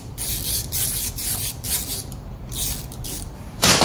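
Socket ratchet clicking in short runs, roughly two or three a second, as a bolt is backed out of a classic VW generator's end plate. Two sharp knocks about three and a half seconds in are the loudest sounds.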